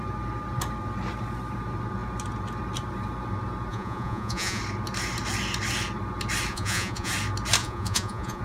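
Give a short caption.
Steady electrical hum in the background.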